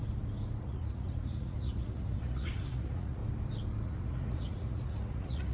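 Small birds chirping in short, high, falling chirps about once a second, over a steady low hum.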